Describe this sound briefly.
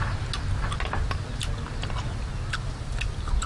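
Irregular small, sharp clicks of snail shells knocking together and being picked at with a toothpick, over a steady low rumble.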